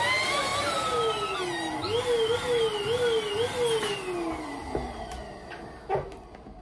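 Balloon pump running as it inflates a latex balloon: a rush of air with a motor whine that wavers up and down, then slides steadily lower in pitch and fades out about four and a half seconds in.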